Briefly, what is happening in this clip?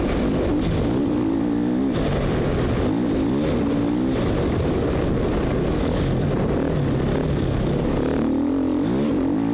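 2012 KTM 450 XC-W's single-cylinder four-stroke engine running hard, its pitch rising and falling over and over as the rider accelerates, shifts and backs off on a dirt trail. Loud throughout.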